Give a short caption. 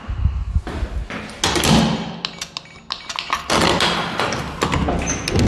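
Irregular knocks, thuds and sharp clicks.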